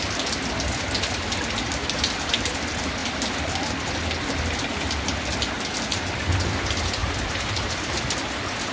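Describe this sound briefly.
Heavy rain falling steadily, with many individual drop ticks heard through the hiss.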